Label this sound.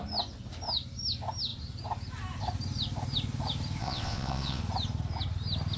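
chicken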